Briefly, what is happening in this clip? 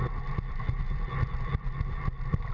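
Steady wind rush and road rumble picked up by a handlebar-mounted GoPro on a moving bicycle, mostly a low, even rumble with no let-up.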